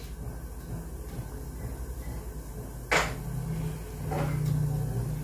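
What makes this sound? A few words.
kitchen utensils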